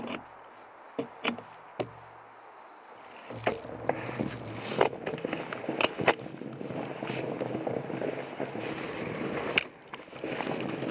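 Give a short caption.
Studded 45NRTH Dillinger 5 fat-bike tire rolling over a packed snow trail, picked up through the bike's frame: sharp knocks and clicks over bumps.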